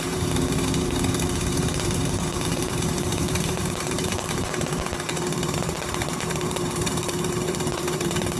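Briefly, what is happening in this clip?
Flux-cored arc welding.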